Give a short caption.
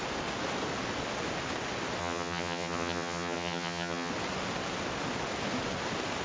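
A steady, even rushing noise with no distinct events and no fireworks bursts.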